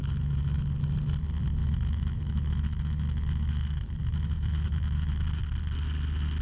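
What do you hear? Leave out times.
Microlight aircraft's engine and propeller running steadily in flight, heard from inside the cockpit together with rushing air.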